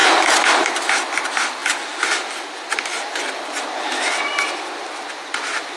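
Hands working a Kydex cheek rest on a rubber-overmolded rifle stock while its mounting bolts are tightened: light clicks and rubbing of plastic on rubber, dense at first and tapering off to near quiet.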